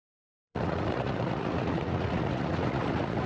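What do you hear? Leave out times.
Supercharged nitro funny car engine settling into a steady idle just after starting.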